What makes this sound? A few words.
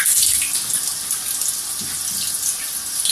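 water tap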